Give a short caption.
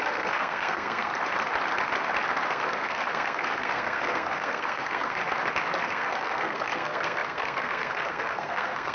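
A large audience applauding, with steady, sustained clapping.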